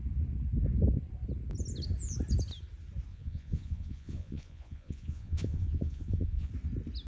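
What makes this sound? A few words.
bird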